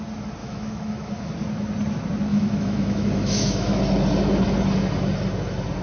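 A motor vehicle's engine rumbling, growing louder to a peak around the middle and then easing off, with a short hiss about three and a half seconds in.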